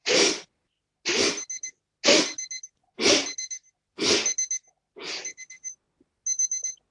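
Forceful rhythmic exhalations through the nose, about one sharp puff a second, in the manner of kapalabhati pranayama, growing weaker near the end. A faint high ringing tone stutters after several of the puffs.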